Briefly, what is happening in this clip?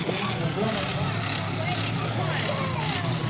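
Demolition derby car engines running and revving.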